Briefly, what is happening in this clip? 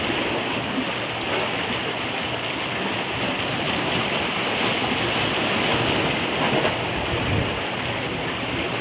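Steady wash of sea waves and surf breaking on shallow water and breakwater rocks.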